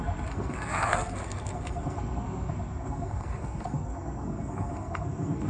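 Insects chirring steadily in the background, with a short, louder noisy sound about half a second in.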